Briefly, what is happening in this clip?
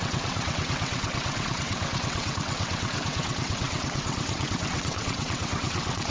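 An engine idling steadily with a fast, even pulse.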